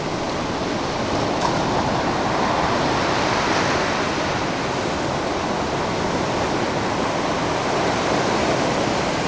Sound effects > Natural elements and explosions
Waipatiki Beach 24 August 2025 Tascam dr100mk3 2
I recorded this sound at Waipatiki Beach in New Zealand, using my Tascam Dr100 Mk3. It was quite a windy day, so even though I had my wind protector on some of the audio sounds unstable. However overall I believe it is still a great sound.